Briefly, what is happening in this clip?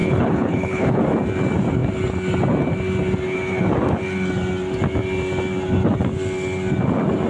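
A RIB's engine running steadily at cruising speed, holding one even pitch.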